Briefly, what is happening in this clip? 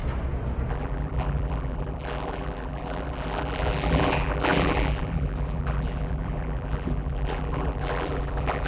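Hand-washing at a commercial dish-room sink of soapy water: irregular splashing and knocks as items are scrubbed. Under it runs a steady low machine hum from the kitchen equipment.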